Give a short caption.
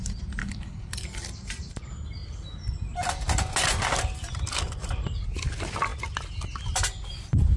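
Dry leaves and twigs rustling and crackling as they are handled and loaded into a folding stainless-steel wood-burning stove.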